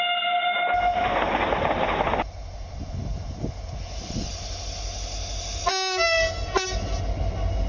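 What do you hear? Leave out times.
Trains passing one after another.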